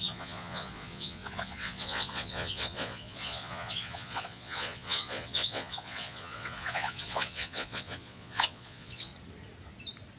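Dry sesame seeds rustling and clicking as hands scoop and rub them in a plastic basin, with birds chirping in the background.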